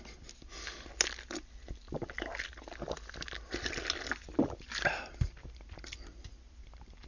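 Close-miked drinking from a cup of iced soda: quiet sips and swallows with scattered small clicks and crunchy mouth sounds, a few sharper clicks standing out.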